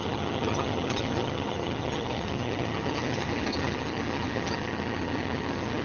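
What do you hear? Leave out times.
Hitachi UH07-7 tracked excavator's diesel engine running steadily with a deep hum as the machine tracks down a steep slope.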